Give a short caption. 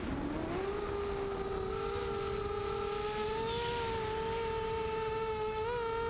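Electric motors and propellers of a camera-carrying RC drone whining.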